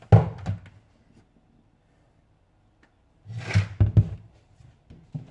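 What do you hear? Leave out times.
Handling noise from a plastic mixing bowl and electric hand mixer: scattered knocks, taps and scuffs with no mixer motor running.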